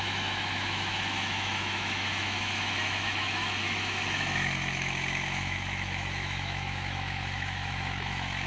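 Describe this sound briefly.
Swaraj 735 FE tractor's three-cylinder diesel engine running under load as it pulls a loaded trolley through mud.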